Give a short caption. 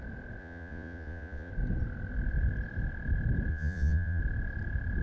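American toads trilling: one long, steady high-pitched trill.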